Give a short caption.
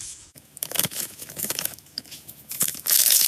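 Foil wrapper of a Disney Lorcana booster pack crinkling and tearing open by hand: a few light crackles.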